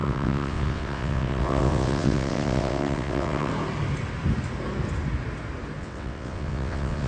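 Road traffic noise over a steady low rumble, with a vehicle passing about one and a half to two and a half seconds in.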